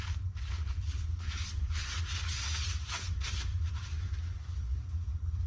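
Hand rubbing and wiping a clutch friction disc from a twin-disc clutch, a run of irregular scuffing strokes that is busiest about one and a half to three seconds in. A steady low hum runs underneath.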